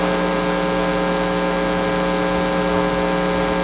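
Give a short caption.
Steady electrical mains hum, a buzzy drone with a stack of overtones that does not change.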